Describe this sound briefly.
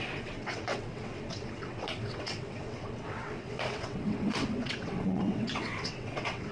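A child chewing and biting fried chicken, with many short, sharp mouth clicks at irregular intervals.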